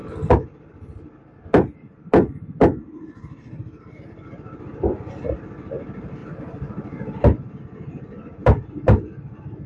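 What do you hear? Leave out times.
A large knife chopping down onto a wooden block as small tuna are cut to mark them: seven sharp chops in uneven groups, with a few lighter taps between. A steady hum runs underneath.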